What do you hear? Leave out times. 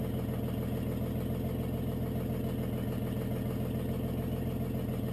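Detroit Diesel 6-71 two-stroke diesel of a 1955 GMC TDH-4512 bus idling steadily, exhausting through a short 4-inch elbow set in the manifold rather than a full exhaust system.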